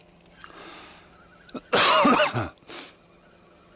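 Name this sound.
fishing tackle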